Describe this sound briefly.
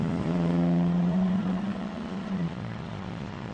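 A car engine revving up as the car pulls away.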